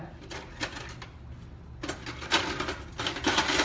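Kitchen handling noise: a few light clicks, then about two seconds of busy rustling and clattering in the second half.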